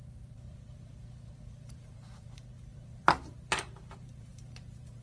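Small plastic glitter shaker container knocked and handled: two sharp clicks a little over two and a half seconds in and a fainter one near the end, over a steady low hum.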